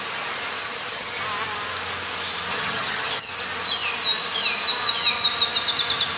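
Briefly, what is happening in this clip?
A steady chorus of insects in the grass with bird whistles over it.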